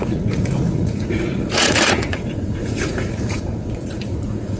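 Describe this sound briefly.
People chewing pizza close to the microphone, with a few short sharp noises.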